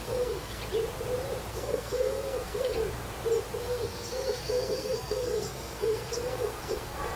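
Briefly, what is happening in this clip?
Garden birdsong.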